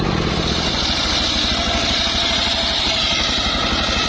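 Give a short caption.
Homemade engine-driven circular sawmill running steadily while its blade saws through an old mahogany log. The high cutting whine changes abruptly several times as the blade goes into and out of the wood.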